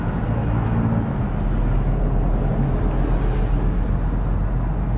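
Steady low rumble of street traffic noise, with a low hum underneath and a few faint ticks.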